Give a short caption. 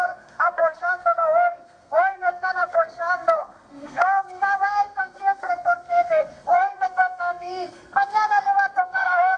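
A voice speaking continuously through a handheld megaphone, with a narrow, harsh horn tone.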